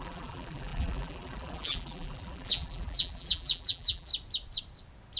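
A grackle calling: one sharp call, then a rapid run of short, high, slightly falling notes at about four a second. The run breaks off briefly and three more notes follow near the end.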